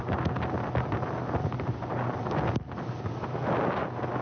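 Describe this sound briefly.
Wind buffeting the microphone over the steady hum of a chase RIB's engine, with spray and waves slapping as the boat bounces through choppy water.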